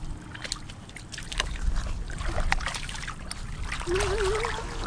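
Shallow muddy water splashing and trickling as hands and a small wire scoop net are worked through it, with many small splashes and drips. A brief wavering tone sounds a little past the middle.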